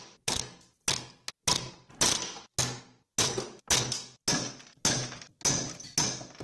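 A rapid series of sharp cracks, about two a second: 3D-printed test bars snapping one after another as an increasing sideways load breaks them.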